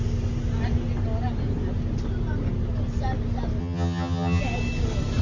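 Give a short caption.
Inside a New Routemaster diesel-electric hybrid bus on the move: a steady low drone and road rumble.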